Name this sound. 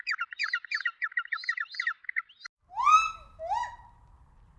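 tiger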